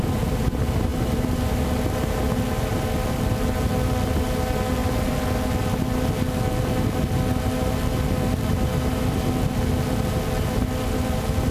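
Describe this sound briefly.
Walkera Tali H500 multirotor's electric motors and propellers humming steadily in flight, heard from the onboard camera, with some wind on the microphone.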